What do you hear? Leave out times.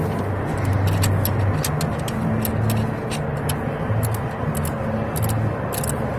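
Small ratcheting wrench clicking in short irregular runs as it backs out a 15 mm idler pulley bolt, over a steady low hum.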